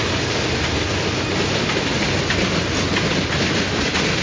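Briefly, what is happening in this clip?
A freight train's cars rolling past close by: a steady clatter of steel wheels on the rails.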